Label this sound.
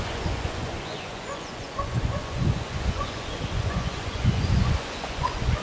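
wind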